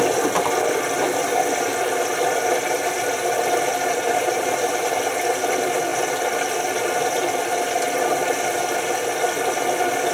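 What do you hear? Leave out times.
LG TurboWash 6 Motion front-loading washing machine in its first rinse: the drum turning and tumbling wet laundry, a steady mechanical hum with faint knocks of the load.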